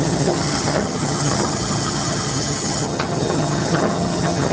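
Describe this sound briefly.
Cab din on the footplate of the GWR King class four-cylinder 4-6-0 steam locomotive King Edward II under way: a loud, steady mix of steam hiss and the locomotive running on the rails.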